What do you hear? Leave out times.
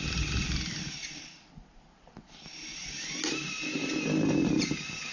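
Small robot's electric wheel motors running with a steady high whine as it drives against a cushion.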